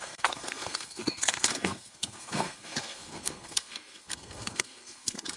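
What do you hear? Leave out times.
Handling noise: irregular clicks, taps and rustles of hands moving small plastic parts and wires while refitting a car's heater blower-fan resistor.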